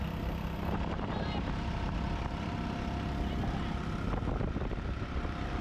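A vehicle on the move: steady road and engine noise with a heavy low rumble, most likely wind on the microphone, unbroken throughout.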